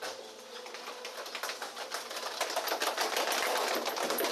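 Quick, irregular clatter of many footsteps as a group runs across a hard floor, with a low steady hum through the first half.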